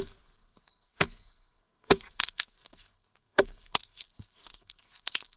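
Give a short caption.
Axe chopping a stick of wood against a charred log used as a chopping block.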